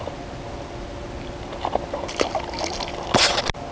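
A small bluegill dropped back into the pond: one splash a little over three seconds in, after a few faint handling clicks, with a short sharp click just after the splash.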